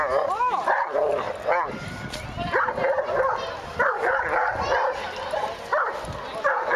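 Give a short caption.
Dogs barking and yipping again and again, mixed with people's voices calling out.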